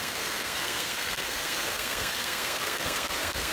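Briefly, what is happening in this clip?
Steady rain falling on trees and leaves: a continuous hiss with scattered faint drop ticks.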